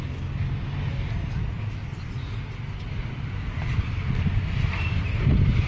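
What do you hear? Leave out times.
Outdoor street ambience: wind rumbling on the microphone over distant vehicle traffic.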